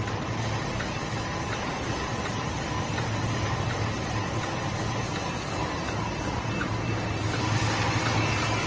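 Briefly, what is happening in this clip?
Bottled-water filling and labeling line running: conveyors and a rotary OPP labeling machine give a steady mechanical hum with a low drone, faint whining tones and light regular ticking.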